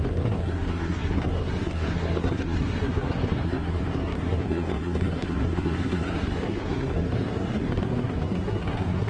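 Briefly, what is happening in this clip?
A 1984 Peterbilt 362 cabover's Caterpillar 3406B inline-six diesel running steadily at highway speed, over wind and road hiss.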